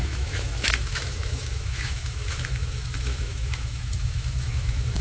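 Marinated chicken sizzling on a charcoal barbecue grill, with a few sharp crackles, the clearest about a second in, over a low steady rumble.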